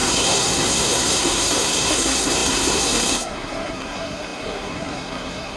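Loud, steady hiss of pressurised gas escaping from an overturned tanker truck, its vented gas forming a white cloud. It cuts off suddenly about halfway through, leaving a quieter steady background noise.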